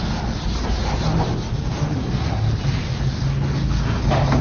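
Whiteboard duster rubbing across a whiteboard in repeated strokes, wiping off marker writing.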